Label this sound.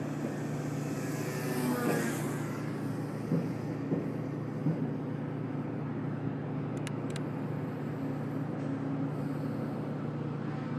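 RC airplane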